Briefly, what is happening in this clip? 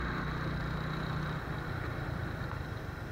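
TVS Apache RTR 180's single-cylinder motorcycle engine running as the bike is ridden, a steady low drone.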